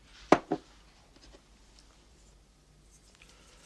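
Two sharp knocks of tableware on a kitchen table, about a quarter second apart, followed by a few faint clinks.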